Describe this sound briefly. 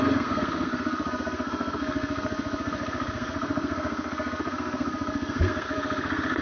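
Kawasaki Brute Force 300 ATV's single-cylinder engine running while riding, rising and easing with the throttle several times.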